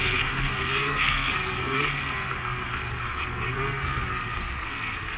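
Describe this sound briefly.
Snowmobile engine running while the sled rides across snow, over a steady hiss.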